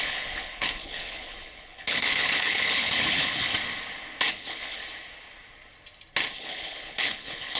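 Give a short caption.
Many machine guns on the firing line shooting at once in long sustained bursts, a dense rapid stream of shots.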